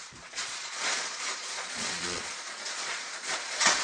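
Rustling of packaging being handled as the monitor box is unpacked: an uneven hiss with a sharper rustle just before the end.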